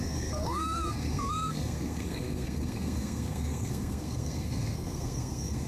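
Baby monkey giving three short whistle-like coo calls, each rising in pitch and then levelling off, in the first two seconds, over a steady low rumble.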